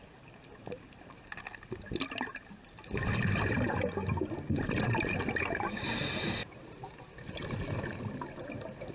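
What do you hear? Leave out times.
A scuba diver's exhaled breath bubbling out of the regulator, heard underwater through the GoPro housing.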